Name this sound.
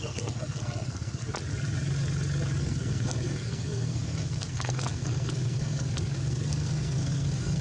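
engine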